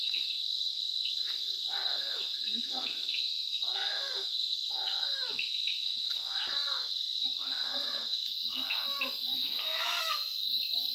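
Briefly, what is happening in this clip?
Crickets trilling in a steady, high-pitched night chorus.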